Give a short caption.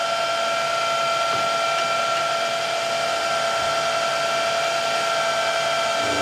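Small metalworking lathe starting up.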